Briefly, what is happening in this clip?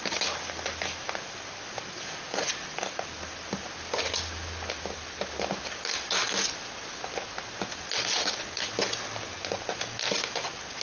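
Cardboard jigsaw puzzle pieces tapping, clicking and sliding on a wooden tabletop as they are handled and pressed into place. The clicks come at an irregular pace with light rustling between them.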